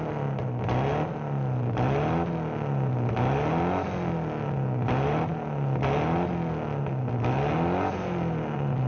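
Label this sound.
car exhaust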